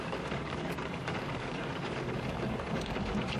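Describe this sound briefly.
Steady rain falling on a car's roof and windows, heard from inside the car, with many small scattered drop hits.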